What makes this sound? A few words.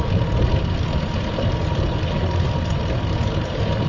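wind noise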